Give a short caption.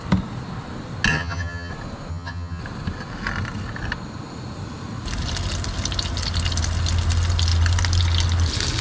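Trout fillets sizzling in a small frying pan on a portable canister camp stove.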